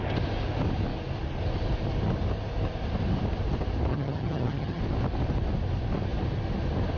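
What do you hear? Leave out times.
Wind rushing over a microphone held out of the window of a moving passenger train, with the train's running noise underneath.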